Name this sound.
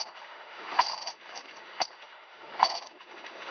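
rowing oars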